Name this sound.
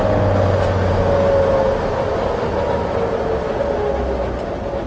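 truck engine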